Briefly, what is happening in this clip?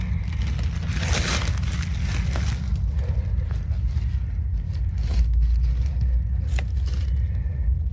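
Rustling and crackling in several short, irregular bursts.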